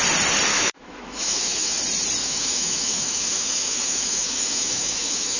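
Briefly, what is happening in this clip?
Steady, loud rushing hiss.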